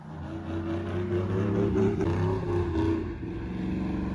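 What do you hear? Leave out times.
Pickup truck engine revving hard as the truck spins donuts with its rear tyres spinning, the engine note rising and falling repeatedly.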